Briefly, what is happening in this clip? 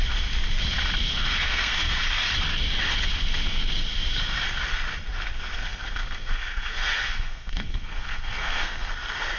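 Ski or snowboard edges scraping and carving on groomed snow through a run of turns, each turn a short surge of hiss, over a steady rumble of wind on the microphone.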